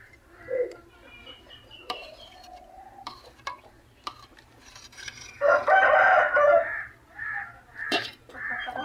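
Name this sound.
rooster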